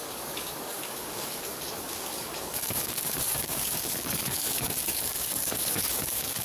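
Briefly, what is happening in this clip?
Rain falling steadily.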